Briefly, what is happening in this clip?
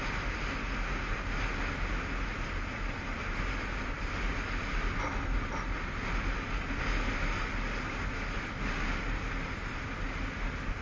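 Honda CBF500 motorcycle's parallel-twin engine running steadily at road speed, heard from the rider's helmet camera under a constant rush of wind on the microphone.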